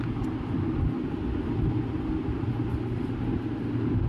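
Steady low rumble of background noise, with no clear events in it.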